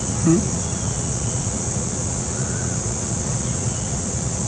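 Steady high-pitched insect chorus over a low hum. A brief low sound rises in pitch about half a second in.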